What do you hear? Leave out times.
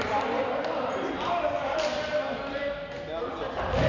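Basketball being dribbled on a hardwood gym floor during play, with repeated short bounces among players' and spectators' voices echoing in a large gym.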